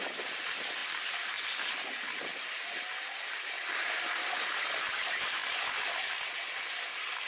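A ride-on miniature train's cars rolling over the track, the wheel and rail noise sped up to eight times normal speed into a continuous rushing hiss. It grows louder a little past halfway.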